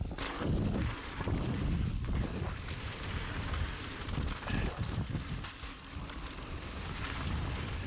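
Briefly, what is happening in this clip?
Wind rumbling across the microphone of a mountain bike descending a dirt and gravel trail, with the tyres hissing over the loose surface and frequent sharp knocks and rattles from the bike over bumps.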